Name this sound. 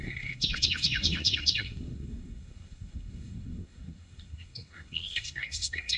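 songbird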